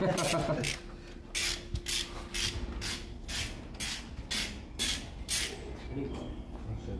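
Hand socket ratchet being worked, a steady run of sharp clicks about three a second. A voice, perhaps a laugh, is heard briefly at the start.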